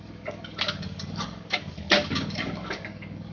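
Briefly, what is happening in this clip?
Backhoe engine running steadily under load while its bucket presses into a brush pile.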